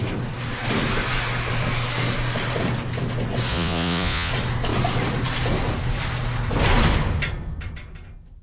Garage Door Opening & Closing
Recorded with Zoom H6 inside a garage.
closed, door, garage, mechanical, metal, shut, sliding